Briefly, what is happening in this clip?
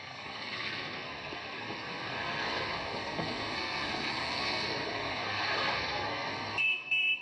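Motorcycles riding past in a slow procession, engines running in a steady mixed rumble.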